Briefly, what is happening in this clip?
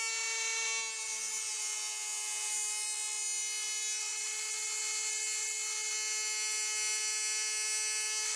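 Dremel rotary tool with a thin cut-off wheel cutting through a perforated sheet-metal utensil holder: a steady high motor whine with a hiss of the disc on the metal, its pitch shifting slightly a few times.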